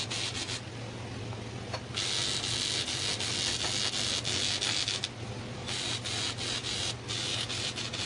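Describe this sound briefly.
Arc welding on a stainless steel tube frame.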